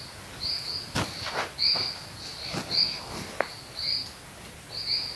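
Footsteps crunching on dry leaf litter, a few irregular steps in the first half with a brief sharp snap about three and a half seconds in. Short high chirps from a small creature repeat about once a second in the background.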